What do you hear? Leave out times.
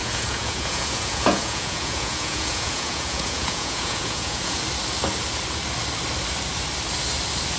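Chicken thighs sizzling in a steady hiss on a hot flat-top griddle as they are flipped with a metal spatula.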